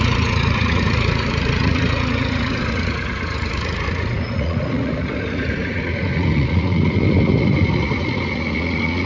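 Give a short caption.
Diesel engines of a JCB 3DX backhoe loader and an Eicher 480 tractor running steadily.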